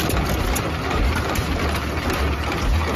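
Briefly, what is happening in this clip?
2 hp John Deere–sold Waterloo Boy Type H single-cylinder hit-and-miss engine running, a steady low rumble with frequent sharp clicks and knocks.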